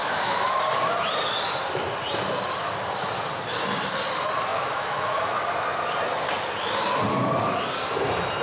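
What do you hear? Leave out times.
Several 2WD RC cars racing, their electric motors whining, with the pitch rising and falling as the cars speed up and slow down through the corners. A few low thumps come in between.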